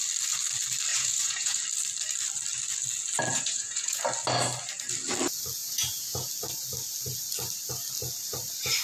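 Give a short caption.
Egg-dipped bread sizzling in oil on a flat metal griddle, with a steel spatula scraping and knocking against the pan as the slice is moved and flipped.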